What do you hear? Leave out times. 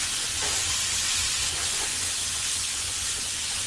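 Chicken sizzling in a frying pan on the stove, a steady hiss, with a few light clicks of the utensil against the pan as it is stirred.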